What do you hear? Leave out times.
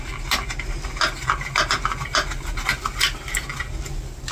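Small clicks, taps and scrapes of hands and a screwdriver working a plastic light-switch plate, its wires and its back box as the switch is fitted.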